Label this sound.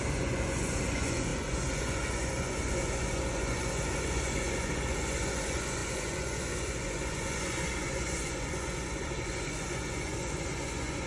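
jet engine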